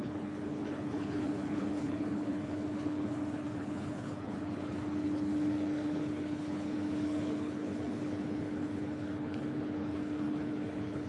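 Passenger train heard from inside the carriage while running: a steady rumble with a constant low hum, and a couple of short clicks near the end.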